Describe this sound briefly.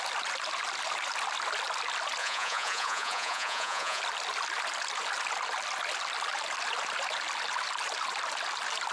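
Shallow woodland stream flowing: a steady, unbroken rush of rippling water.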